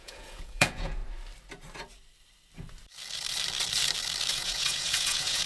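A metal wood-stove door latch clicks shut about half a second in. From about two and a half seconds in, a pot of snow melting into water on the hot stove top gives a steady hiss with fine crackling bubbles as it comes toward a boil.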